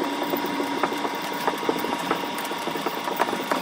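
Dry-erase marker writing on a whiteboard: faint, irregular taps and squeaks of the tip as letters are formed.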